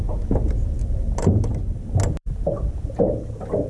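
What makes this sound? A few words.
boat hull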